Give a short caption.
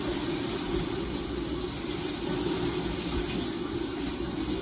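Shower running, a steady rush of spraying water.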